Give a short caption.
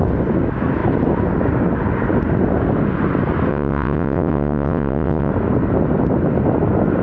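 Steady, even roar of motorway traffic, cars and trucks blending together with no single vehicle pass standing out.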